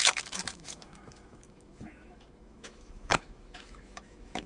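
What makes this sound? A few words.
card pack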